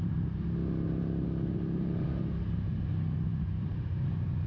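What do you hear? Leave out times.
Harley-Davidson Road King's fuel-injected V-twin engine and exhaust running steadily under way, its pitch rising and falling several times as the throttle is opened and eased.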